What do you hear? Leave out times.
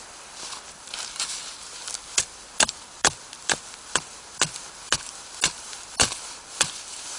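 Small hatchet chopping into a thin dry dead stick held upright.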